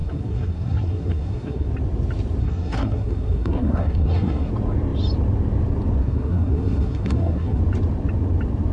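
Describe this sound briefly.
Steady road and engine rumble inside a moving car's cabin.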